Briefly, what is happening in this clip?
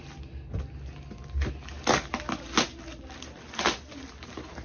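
A cardboard-and-paper shipping package being cut and torn open by hand, with packaging crinkling and several sharp rips.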